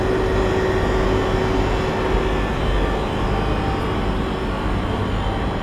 Hotel Parc Belle-Vue, Luxemburg - aircon
various sonic pattern of an aircon, above the hotel garage
(Olympus LS5, Primo EM172)